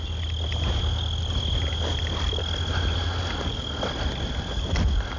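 An insect singing one steady, unbroken high note, over a low rumble.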